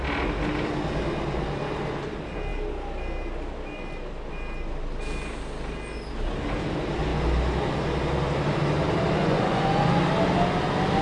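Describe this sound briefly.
Rear-mounted Mercedes-Benz OM 407 h naturally aspirated inline-six diesel of a city bus, heard from inside the cabin.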